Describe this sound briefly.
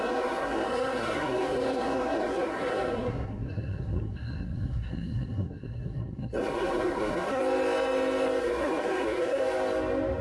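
CSX diesel locomotive air horn sounding a series of long blasts, with one short blast before the last long one: a grade-crossing warning as the train approaches the crossing.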